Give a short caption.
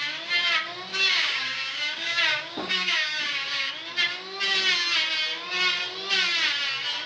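Electric hand planer running while cutting along a wooden board, its motor whine wavering up and down in pitch as the blades bite and ease off.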